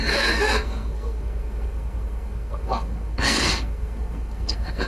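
A man crying: short, noisy, ragged breaths, two at the start and a louder sharp intake about three and a half seconds in, with a few faint clicks near the end.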